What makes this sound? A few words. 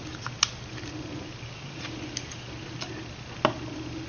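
lock cylinder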